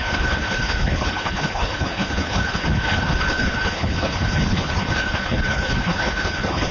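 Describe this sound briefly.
Golden Motor L-05 electric outboard driving the boat under way.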